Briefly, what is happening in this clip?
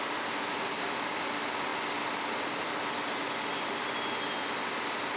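Fire engines' diesel engines running steadily to drive their fire pumps, which feed the hose lines connected to them: a constant, unchanging engine and pump noise with a few steady tones in it.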